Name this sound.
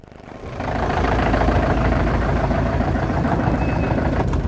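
vehicle engine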